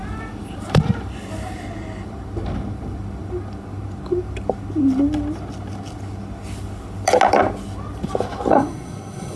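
A knife cutting and scraping the plastic insulation off an electrical power cord to bare its copper wires: a sharp knock about a second in, then a quick run of short scraping strokes and one more stroke near the end.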